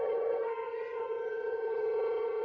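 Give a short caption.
A long curved shofar blown in one long, steady blast.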